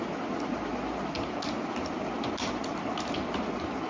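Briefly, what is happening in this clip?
Typing on a computer keyboard: irregular key clicks with a few louder taps scattered through, over a steady low background noise.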